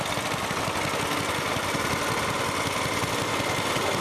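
Small farm-machinery engine running steadily with a rapid, even firing beat.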